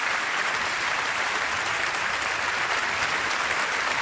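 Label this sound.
audience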